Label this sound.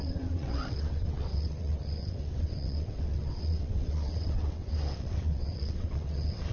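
cricket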